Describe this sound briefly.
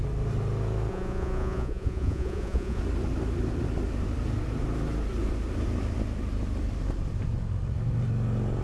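Husqvarna Nuda 900's parallel-twin engine running as the motorcycle rides downhill through tight hairpins, the revs rising and falling again and again with the throttle.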